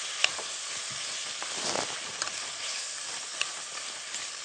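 Boiled macaroni with tomato sauce and oil sizzling in a pot on the hob, a steady frying hiss with a few faint clicks as it is stirred.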